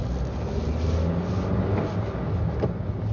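Honda car driving at road speed, heard from inside the cabin: a steady low rumble of engine and tyre noise, with two faint knocks in the middle.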